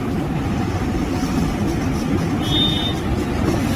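A steady low background rumble, with a brief faint high tone about three seconds in.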